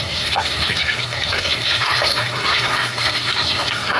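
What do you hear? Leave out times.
Food frying in hot oil in a wok over a wood fire: steady sizzling dotted with frequent small pops and crackles.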